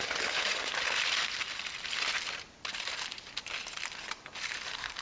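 Aluminium foil crinkling as it is folded and tucked by hand into a packet. The crinkling is busiest for the first two and a half seconds, stops briefly, then goes on in lighter, sparser crinkles.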